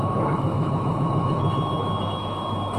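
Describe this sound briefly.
Steady hum and rush of running machinery, with a few sharp metal clinks and knocks from hand work on a metal part of a dry-cleaning machine.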